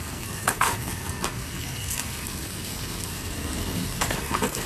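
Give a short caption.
Radio-controlled monster truck running over concrete.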